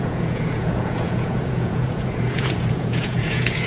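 Steady low hum of room tone with a few faint, scattered crinkles and clicks from a plastic snack-stick wrapper being worked at by hand, which will not tear open.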